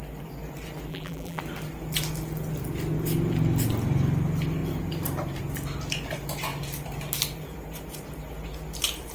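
Close-miked eating sounds: chewing a mouthful of black bean sauce noodles, with many short wet mouth clicks and smacks. A low rumble swells and fades about three and a half seconds in.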